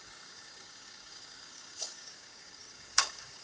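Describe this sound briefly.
Softball bat striking a softball off a pop toss.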